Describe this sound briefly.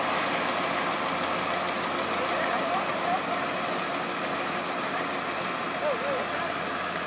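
Kubota DC108X rice combine harvester with its Kubota 3800 diesel engine running under load while cutting and threshing ripe rice, a steady, dense mechanical noise with no let-up.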